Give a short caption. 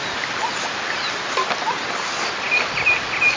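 Birds calling with short chirps and quick pitch glides.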